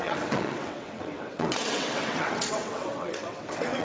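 Table football play: a few sharp knocks of the ball and rods, the loudest about one and a half seconds in.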